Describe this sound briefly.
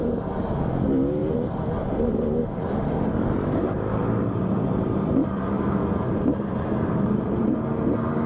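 Motorcycle engine running under way in a steady drone.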